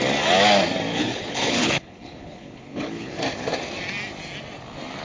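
Dirt-bike engine revving up and down, loud at first, then dropping suddenly about one and a half seconds in to a quieter engine sound that keeps rising and falling.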